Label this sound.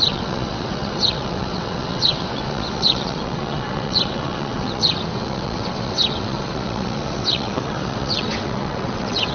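bird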